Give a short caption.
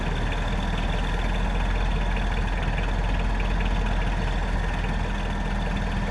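Heavy diesel engine of a log truck running steadily while it powers the truck's hydraulic knuckle-boom loader lifting logs onto the load.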